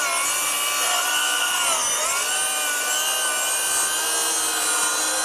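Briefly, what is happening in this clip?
DeWalt DCS570 20 V 7¼-inch cordless circular saw with a thick-kerf blade, ripping along a length of dimensional lumber. Its whine sags in pitch a few times as the motor loads up in the cut.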